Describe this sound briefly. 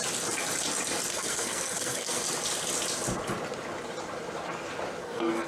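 Kitchen sink faucet running, water splashing over hands being washed.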